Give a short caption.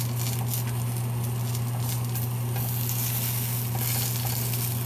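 Dried ancho chiles, tomato, onion and garlic sizzling as they toast in a nonstick frying pan, with a few sharp clicks of metal tongs against the pan as the pieces are turned. A steady low hum runs underneath.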